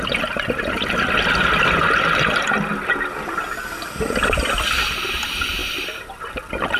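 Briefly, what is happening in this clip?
Scuba diver breathing through a regulator underwater: a hiss on each inhalation and a gurgling rush of exhaled bubbles.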